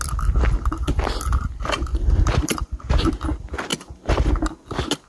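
Footsteps crunching on a gravelly dirt trail at a walking pace, about two steps a second, with a low rumble on the microphone in the first half.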